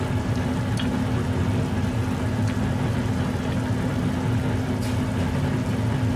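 Cooking oil sizzling steadily as food fries, over a steady low hum, with a couple of light clicks.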